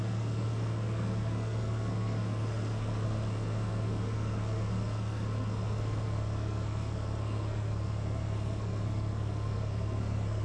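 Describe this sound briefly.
Cessna 182's piston engine and propeller droning steadily in flight, on approach for landing.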